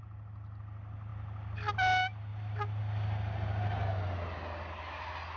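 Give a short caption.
A CC 72100 diesel locomotive hauling Corail coaches approaches and passes, its low engine drone growing louder.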